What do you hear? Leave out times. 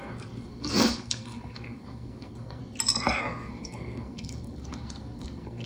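A person slurping instant ramen noodles and chewing them, close to the microphone. There are about nine loud slurps spaced irregularly.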